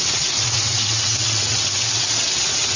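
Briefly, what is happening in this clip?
Flour-coated basa fillets frying in hot oil in a pan.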